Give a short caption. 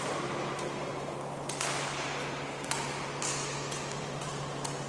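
Badminton rallies in a sports hall: repeated sharp racket strikes on the shuttlecock and short squeaks of shoes on the court floor, with voices around the hall.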